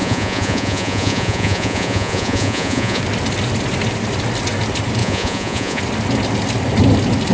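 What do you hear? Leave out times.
Steady rain falling.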